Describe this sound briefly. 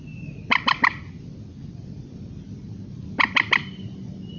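Common moorhen calling.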